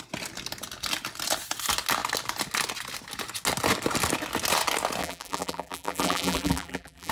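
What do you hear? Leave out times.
The wrapper of a 2020 Panini Prizm football card pack being torn open and crinkled by hand.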